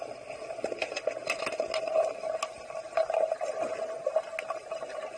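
Underwater hockey sticks and the puck clacking against each other and the tiled pool floor, heard underwater as irregular sharp clicks over a steady hum.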